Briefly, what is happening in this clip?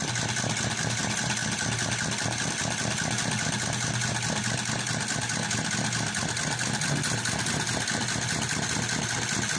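Chinese V2 vacuum (flame-licker) model engine running steadily, a fast, even patter of small mechanical clicks from its valves and pistons.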